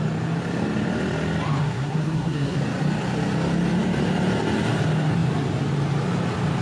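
Steady low hum of an engine running, with a broad background noise and no distinct calls.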